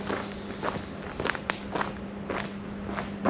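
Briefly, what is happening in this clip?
Footsteps of a person walking along a park path at a steady pace, each step a short crunch. A faint steady low hum runs underneath.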